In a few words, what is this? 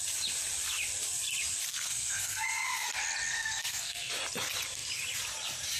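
rooster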